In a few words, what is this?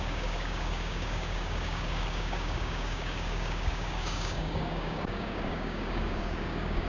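stream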